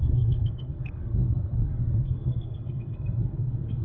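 A pair of bald eagles calling: runs of quick, thin, high squeaky chirps in clusters near the start, around the middle and near the end, over a steady low rumble.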